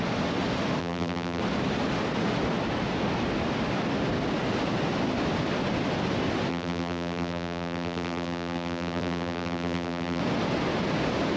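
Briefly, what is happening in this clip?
The Great Falls of the Androscoggin River running high, churning whitewater making a loud, steady rush of water that grows gradually a little louder.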